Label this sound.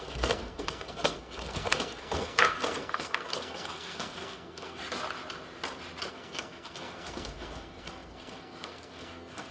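robot dog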